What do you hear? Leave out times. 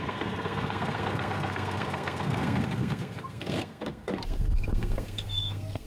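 A Citroën 2CV's air-cooled flat-twin engine running as the car drives up and pulls in to park.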